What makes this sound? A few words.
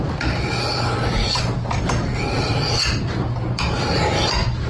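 file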